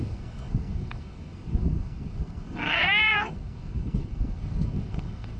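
Brown tabby-and-white stray cat meowing: the end of one meow right at the start, then one clear meow, rising then falling in pitch, about two and a half seconds in.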